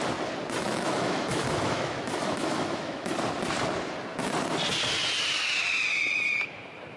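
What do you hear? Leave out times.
Aerial fireworks display: a rapid, dense series of shell bursts and bangs.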